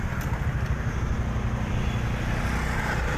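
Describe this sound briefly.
Small motorcycle engine running steadily, with wind and road noise from riding along a paved lane.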